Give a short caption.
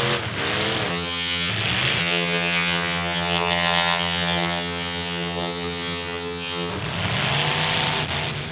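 Several demolition derby cars' engines revving hard and dropping back again and again, overlapping one another, as the cars ram and push each other in the mud.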